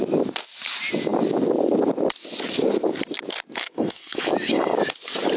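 Rifle shots fired at a group of feral hogs: several sharp cracks spread over a few seconds, with a quick cluster of them about three seconds in. A steady rustle of wind and wheat runs beneath.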